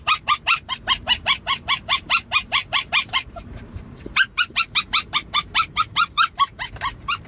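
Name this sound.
dog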